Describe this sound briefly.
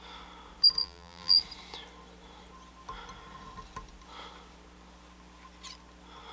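Whip finish tool working thread at the eye of a fly hook: faint scratching and light ticks.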